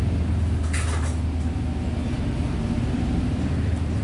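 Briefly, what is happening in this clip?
Inside a moving city bus.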